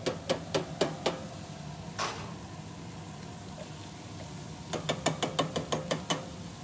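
A metal can of beans rapped repeatedly against the rim of a steel cooking pan to knock the beans out: two runs of quick metallic taps, one at the start and one about four and a half seconds in, with a short hiss in between over a steady low hum.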